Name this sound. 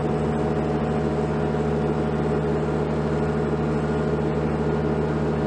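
boat hoist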